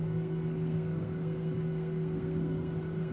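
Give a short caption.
Cabin noise inside a Boeing 737-800 taxiing after landing: its CFM56 jet engines running at idle together with the cabin air, heard over the wing as a steady drone with several held tones, the lowest one loudest.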